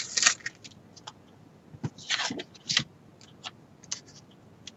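A paper sticker being handled and peeled off its backing by hand: a soft rustle at the start and again about two seconds in, with light scattered clicks in between and after.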